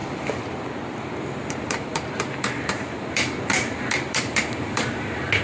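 Irregular sharp clicks and taps, a few each second, from a plastic bowl and utensils knocking on an aluminium cooking pot as boiled rice is tipped in. The taps grow louder from about three and a half seconds in.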